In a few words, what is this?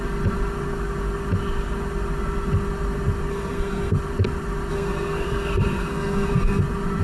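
electrical hum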